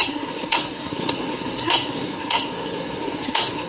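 Five faint, sharp clicks at uneven intervals, each with a brief light ring: small engine parts and hand tools being handled and set down during assembly.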